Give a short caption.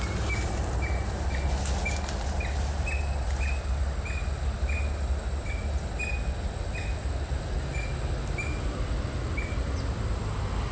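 Outdoor ambience with a steady low rumble and a thin, steady high tone.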